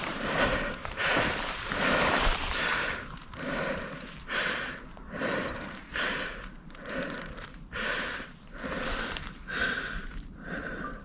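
A person breathing hard and fast, a hissing in-and-out breath roughly every half second.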